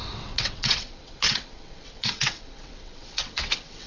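Computer keyboard keys being pressed one at a time: about eight or nine slow, unevenly spaced keystrokes typing out a short word.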